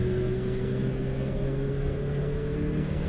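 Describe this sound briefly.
Honda CBR650R's inline-four engine running at highway speed, with wind rushing over the microphone.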